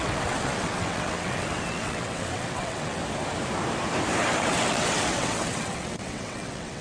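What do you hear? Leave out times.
Ocean surf breaking on rocks and rushing through a channel in the rock into a cove.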